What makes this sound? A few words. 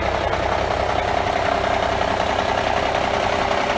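truck engine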